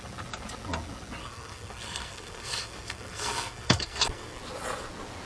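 Soup being served from a steel pot into small bowls: a few light clinks and knocks of ladle and bowls, the sharpest about three and a half seconds in followed by two quicker ones, with short swishing noises in between over a steady low hum.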